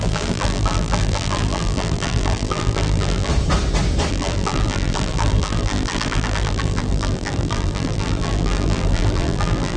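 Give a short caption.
Two Hunslet narrow-gauge steam locomotives double-heading a train pass, their exhaust beats coming fast and regular with hissing steam.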